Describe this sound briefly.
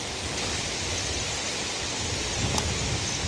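Shallow rocky river running over stones.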